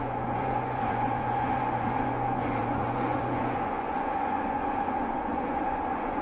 Metro trip 4
Madrid metro trip. Recorded with Soundfield SPS200, Sound Devices 788T, converted to stereo by Harpex-X
ambiance, ambisonic, field-recording, metro, subway, train, tube, underground